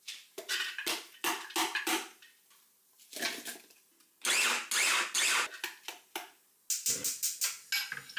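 Kitchen clatter of knocks and clicks from utensils and cookware, with three louder scraping rushes about halfway through and a quick run of clicks a little later.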